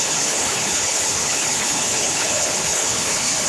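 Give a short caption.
Textile machinery running steadily: a towel length-hemming machine's overlock sewing heads stitching both edges of the fabric as it feeds through, with a constant high hiss and a low hum.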